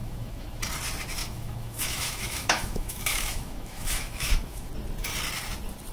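Small kitchen knife paring the skin off the top of a firm green apple: a series of short, crisp scraping cuts, with one sharp click about two and a half seconds in.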